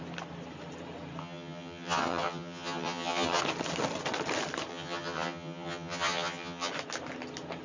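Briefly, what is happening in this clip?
Plastic snack packaging crinkling and rustling in irregular bursts as a clear plastic bag and foil snack packs are handled and torn open.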